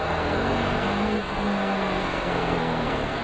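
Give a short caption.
TVS Apache RR310's single-cylinder engine pulling under way.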